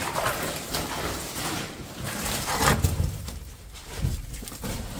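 Boots, clothing and gear scuffing and scraping against rock as a person climbs through a narrow crevice, with a sharper knock about three seconds in.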